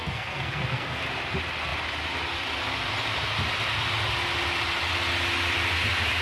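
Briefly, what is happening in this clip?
Model steam locomotive and its string of hopper cars rolling along the layout track: a steady running hum with rail hiss that grows gradually louder as the train comes past.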